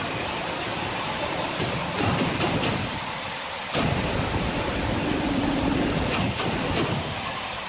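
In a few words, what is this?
sawmill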